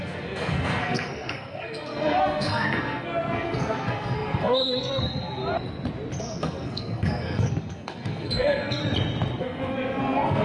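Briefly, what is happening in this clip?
Youth basketball game in an indoor gym: the ball bouncing on the hardwood floor, with players' and spectators' voices.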